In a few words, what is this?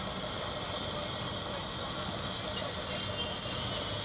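steam train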